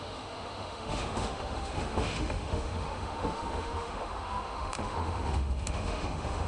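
Tram running on street track, picking up speed: a low rumble of wheels on rails that grows louder about half a second in, with a traction-motor whine rising slowly in pitch. A couple of sharp clicks come from the wheels near the end.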